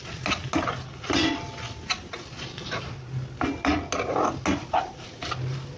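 A spatula scraping and knocking against a non-stick kadai while stirring grated raw papaya in cream, in irregular clicks and scrapes a few times a second.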